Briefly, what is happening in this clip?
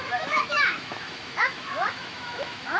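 Children's high-pitched voices.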